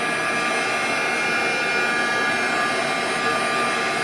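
Heat gun running steadily, its fan blowing hot air with a few steady high tones in the whir, drying wet watercolour paper.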